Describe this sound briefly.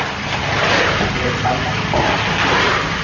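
Metal shovel scraping and pushing wet flood mud and debris across the floor in repeated strokes, with sharp knocks as the blade strikes the floor.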